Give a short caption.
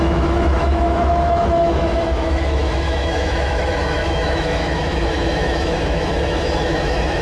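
Canadian Pacific EMD SD40 locomotives idling at a standstill with a low steady hum.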